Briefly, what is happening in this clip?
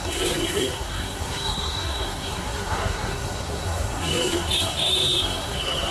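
Steady rumble of road traffic, with several short vehicle horn toots scattered through it.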